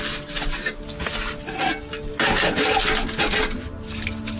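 A series of sharp metal clinks and knocks from the steel door of a small portable wood stove being worked with a wooden stick. The loudest comes about two and a half seconds in.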